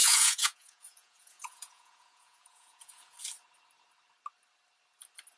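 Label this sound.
paper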